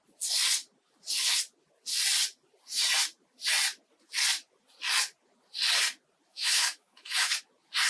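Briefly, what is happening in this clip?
Shaving lather being brushed onto a partly shaved scalp.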